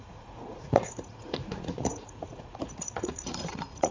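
Kittens scampering and playing with toys: a busy run of light taps, knocks and small clinks, with a sharp knock about half a second in and another near the end.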